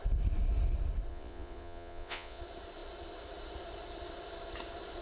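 Pulsed laser welder firing on stainless steel: a sharp snap near the middle and two fainter ones near the end, each a single laser pulse, over the welding machine's steady hum. A low rumble about half a second in.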